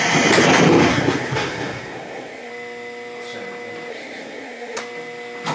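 Inside a JR Kyushu 103 series commuter car standing at a station: air hissing from the door engines, with two knocks about half a second in as the doors shut. Then the car's electrical equipment hums steadily while the train stands, with a couple of faint knocks near the end.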